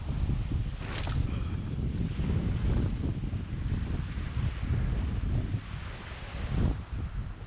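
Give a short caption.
Wind buffeting an action-camera microphone in gusts, a heavy low rumble, with small waves washing against a rocky lakeshore underneath.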